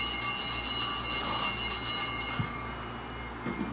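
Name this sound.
altar bell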